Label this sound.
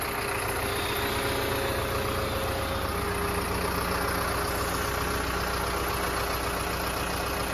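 backhoe loader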